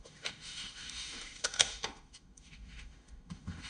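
Multi-layer steel head gasket being lifted off an LS V8 block deck by hand: scattered light metallic clicks and ticks, with a sharper click a little under two seconds in and another near the end.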